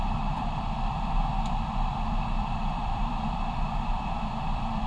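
Steady rush of airflow and hum inside an airliner's cockpit in flight, holding level throughout.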